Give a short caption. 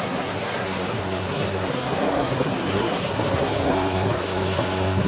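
Motor cruiser's inboard engine running at low revs, a steady low hum that grows slightly louder as the boat comes in toward the mooring, under a steady hiss of wind and water.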